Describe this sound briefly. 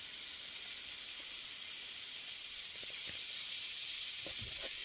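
Water fizzing in a small plastic Magic Mixies potion cup as the added ingredient reacts: a steady high hiss of tiny bubbles that grows slowly louder.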